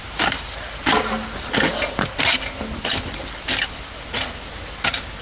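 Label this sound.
hoe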